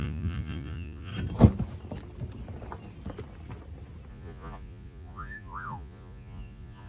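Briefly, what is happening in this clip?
A trailer wheel with a blown-out tire being pulled off its hub studs.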